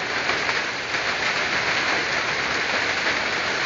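Rain falling steadily, heard as a faint, even hiss.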